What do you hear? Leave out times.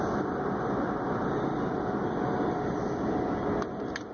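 Steady mechanical hum of a refrigerated meat display case.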